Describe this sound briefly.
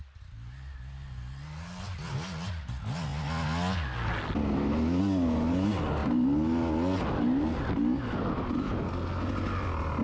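Beta RR 300 two-stroke enduro motorcycle engine being ridden, revving up and falling off again and again.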